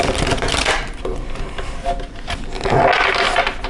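A deck of tarot cards being shuffled by hand: a quick run of riffling clicks through the first second, then another shuffle burst about three seconds in.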